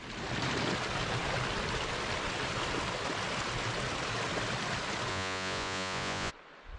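Mountain creek water rushing steadily over granite boulders. It cuts off suddenly near the end, leaving a much quieter background.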